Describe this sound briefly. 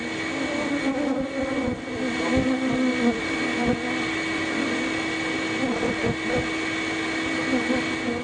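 Aggressive honeybees buzzing close around the microphone, a wavering drone.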